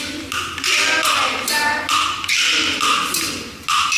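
Kuaiban bamboo clappers clacking in the rhythm of a clapper-talk recitation, with a group of boys chanting Mandarin verse between the clacks.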